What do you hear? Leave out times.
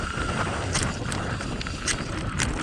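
Wind buffeting a helmet-mounted GoPro's microphone on a fast mountain-bike ride downhill, heavy in the low end, with scattered sharp clicks and rattles from the bike going over bumps.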